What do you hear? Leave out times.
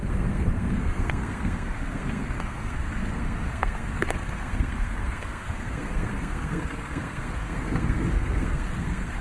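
Steady rain.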